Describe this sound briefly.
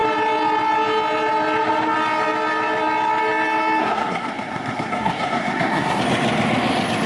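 WDG-3A diesel locomotive sounding its horn while accelerating a passenger express, over the rumble and clatter of the train.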